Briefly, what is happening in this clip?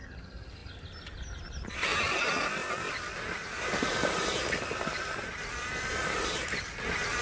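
Axial Wraith radio-controlled rock crawler's electric motor and gears whining, the pitch rising and falling again and again with the throttle.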